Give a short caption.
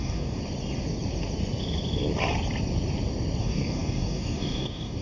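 Steady outdoor ambience.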